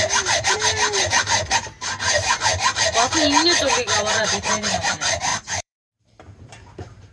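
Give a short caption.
Hacksaw cutting through a metal counterweight in fast, even back-and-forth strokes, the blade ringing with a wavering pitch.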